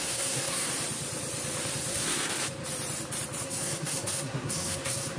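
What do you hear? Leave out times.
Gravity-feed spray gun hissing steadily as it sprays light-blue paint onto an engine block, over a steady low hum.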